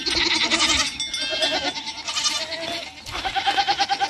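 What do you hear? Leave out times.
A herd of goats bleating, many quavering calls overlapping one another.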